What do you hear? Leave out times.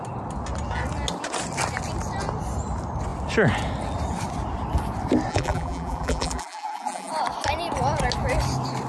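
Wind rumbling on the microphone of a camera carried on a moving bicycle, with small rattles of the bike.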